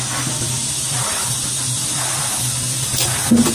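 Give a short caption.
Hand tools clicking and knocking on the valve adjuster of a Honda TMX 125 engine while the intake valve clearance is set.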